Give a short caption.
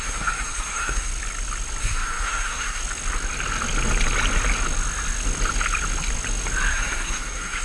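Paddling a packraft: kayak paddle blades dipping and splashing, and water moving against the inflatable hull, over a steady low rumble.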